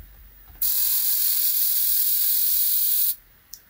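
A fuel injector on a GM 8.1 Vortec V8, held open by a Tech 2 scan tool's injector balance pulse. It makes a steady high-pitched hissing buzz that starts about a second in and cuts off sharply some two and a half seconds later, while fuel rail pressure bleeds down.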